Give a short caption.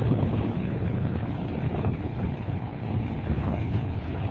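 An engine running steadily under a dense, low rumble, heard while travelling in a vehicle.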